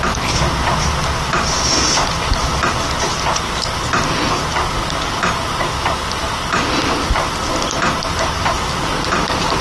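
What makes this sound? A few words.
knitting loom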